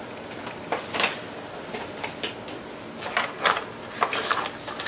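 Rummaging among craft supplies for a brush: scattered light clicks and rustles, with one sharper click about four and a half seconds in.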